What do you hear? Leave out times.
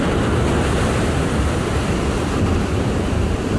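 Sea surf breaking and churning over rocks, a continuous rushing wash that rises and falls as the waves come in.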